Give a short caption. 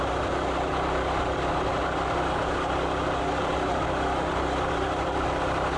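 Coleman RT200 minibike's 196cc single-cylinder four-stroke engine running steadily under way.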